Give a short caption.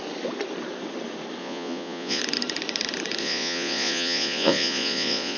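Fishing reel's drag ticking out line as a hooked carp runs.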